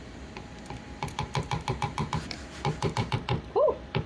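Plastic measuring spoon tapping against the rim of a glass jar and a plastic cup to knock minced garlic off it: quick runs of sharp clicks, about six a second, with a short pause in the middle.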